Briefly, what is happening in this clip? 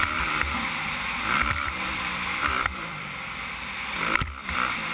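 Suzuki 250 motocross bike's engine revving hard on a dirt track, its pitch climbing and dropping over and over as the rider accelerates, shifts and backs off for turns.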